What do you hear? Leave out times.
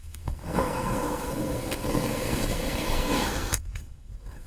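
Knife slicing down through a block of layered kinetic sand, a grainy scraping crunch.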